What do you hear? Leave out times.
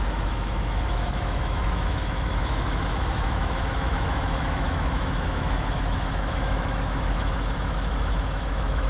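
Several parked semi-trucks' diesel engines idling together in a steady low rumble.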